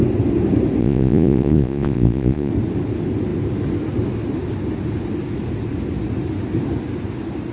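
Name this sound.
thunderstorm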